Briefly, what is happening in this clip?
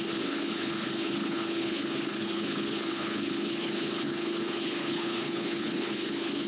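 Wakeboard tow boat's engine running at a steady cruising speed, a constant drone under a hiss of rushing water and wake.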